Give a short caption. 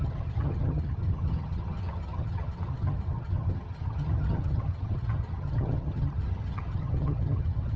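Fishing boat's engine running steadily, with a fast, even beat.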